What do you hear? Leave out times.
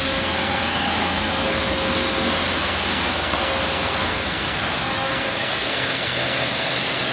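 Autec Evolution soft-cloth car wash machinery running.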